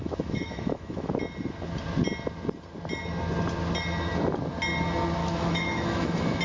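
Two Union Pacific diesel freight locomotives approach and pass close by. Their engines run with a steady low drone that grows louder about halfway through, along with short high-pitched squeaks that recur about every second.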